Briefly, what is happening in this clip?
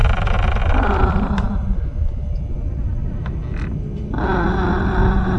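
A fly buzzing in two spells.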